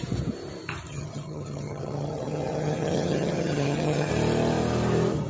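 A motor vehicle's engine passing nearby, its hum building over a few seconds and fading near the end. A light click of metal parts being handled comes about half a second in.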